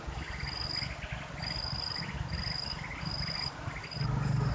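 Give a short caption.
Insects chirping.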